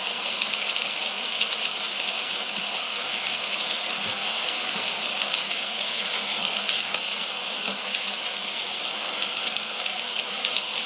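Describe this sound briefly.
Mould King 11012 motorised toy roller coaster running, its electric motor drive making a steady, even mechanical whir.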